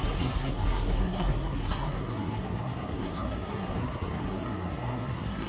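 Steady low rumble of a car driving on a snowy, icy road: road and engine noise from the vehicle doing the filming. It cuts off suddenly near the end.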